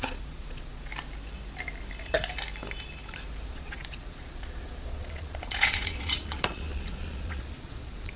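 Drinking water from a glass close to the microphone, with small mouth and swallowing sounds. About six seconds in comes a cluster of sharp clicks, when the glass is set down on the tray.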